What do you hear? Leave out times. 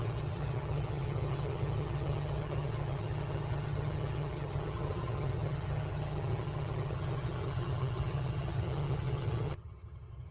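Bus engine running as the bus drives, heard from inside the cabin.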